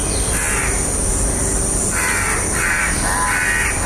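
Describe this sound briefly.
House crow cawing in runs of two to five short, harsh caws.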